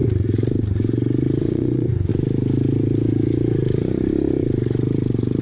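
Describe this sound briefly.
Apollo RFZ 125cc pit bike's single-cylinder four-stroke engine running under load on a rough climb, the revs rising and dropping several times with the throttle. Short knocks and rattles from the bike over rocks break in now and then.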